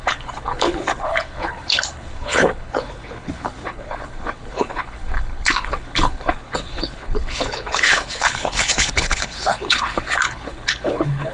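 Close-miked chewing of a person eating with her fingers: wet mouth noises and sharp lip-smacking clicks, busiest and loudest around the middle.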